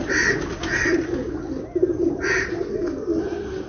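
Domestic pigeons cooing quietly and continuously in the loft, with a few short higher-pitched sounds about half a second, one second and two and a half seconds in.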